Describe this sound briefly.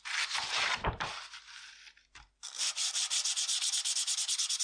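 Sandpaper rubbed by hand over the rusted metal frame of an Astra Cadix .38 Special revolver to take off the rust: a few slow, uneven strokes.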